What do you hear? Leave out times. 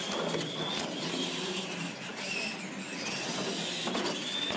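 Radio-controlled monster trucks racing on a concrete floor, their electric motors and gears giving a high whine that shifts slightly with the throttle, over the rattle and rumble of the trucks and tyres.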